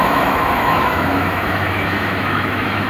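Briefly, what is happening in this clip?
A Chiltern Railways Class 165 diesel multiple unit running on the line, with its diesel engines and wheels on the rails loud and steady.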